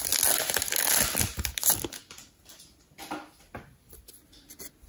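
Foil trading-card pack wrapper crinkling and tearing as it is pulled off the cards, for about two seconds; after that only a few faint, brief rustles of the cards being handled.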